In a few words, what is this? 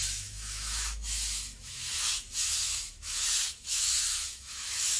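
scrubbing brush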